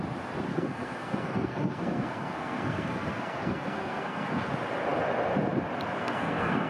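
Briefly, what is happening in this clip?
Boeing 757-200 freighter's twin turbofan jet engines at takeoff thrust as it rolls down the runway, rotates and lifts off. The jet noise grows steadily louder.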